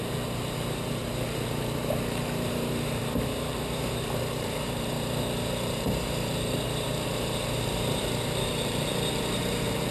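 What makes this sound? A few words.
boat motor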